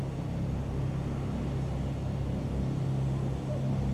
Binckhorst, Laak, The Netherlands - Pipe
Recording through a big pipe.
Plutostraat, Laak, The Netherlands, 21 May 2012